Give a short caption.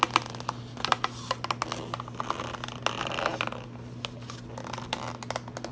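Thin plastic deli-cup lid being handled by fingers: a run of irregular sharp clicks and crackles with some scraping, as the lid is worked on the clear plastic container.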